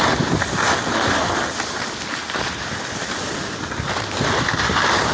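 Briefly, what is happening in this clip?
Wind rushing over the microphone and the scraping hiss of sliding down a hard, chopped-up ski piste at speed.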